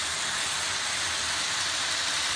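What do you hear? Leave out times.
Vintage Märklin HO steam locomotives and metal coaches running on Märklin M-track: the steady rushing of wheels and motors on the pressed-steel track, with a low hum underneath.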